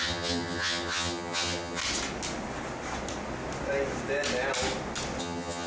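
A dog's paws and claws striking and clicking on a hardwood floor as it paws at a bee, a string of sharp taps that comes in two flurries with a pause between.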